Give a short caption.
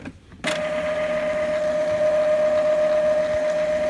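Epson L3150 EcoTank inkjet printer running its power cleaning cycle.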